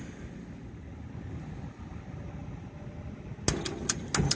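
Trane unit's blower running with a steady low rumble, started by a test-mode call for the fan. Near the end comes a quick run of sharp clicks.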